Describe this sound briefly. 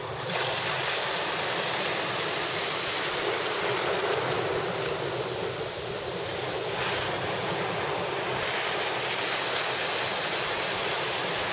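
Surf breaking and washing up the beach, with wind on the microphone.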